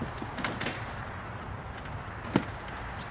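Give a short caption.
Scattered light knocks and clicks as the reflector panels of a solar oven are handled and fitted into place.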